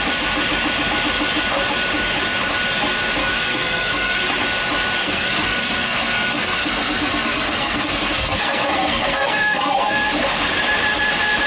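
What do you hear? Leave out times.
Prusa MK4 3D printer printing fast on input-shaping firmware.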